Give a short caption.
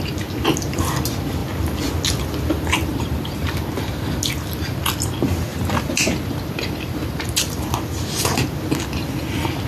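Close mouth sounds of eating smoked sausage and tomato: biting and wet chewing with many short clicks, over a steady low hum.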